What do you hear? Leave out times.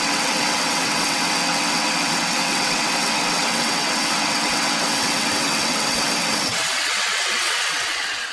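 A Bosch GBH 4-32 DFR 900 W rotary hammer drilling into a concrete block with a long spiral bit, running loud and steady.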